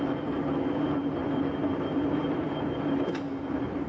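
LeBlond 18-inch engine lathe running with a steady mechanical whine from its 10 hp motor and headstock gearing. About three seconds in there is a sharp click as the mechanical clutch lever is thrown, and the whine starts to die away as the spindle is disengaged.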